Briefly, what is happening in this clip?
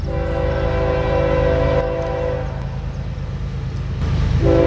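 An approaching CSX diesel locomotive sounding its multi-tone air horn in the grade-crossing pattern: long, long, short.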